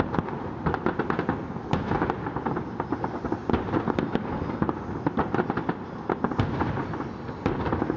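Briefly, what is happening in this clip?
Aerial fireworks display.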